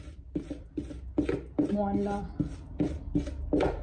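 Spatula scraping thick chocolate brownie batter out of a plastic mixing bowl: about a dozen short scrapes and taps against the bowl's rim and sides, coming irregularly.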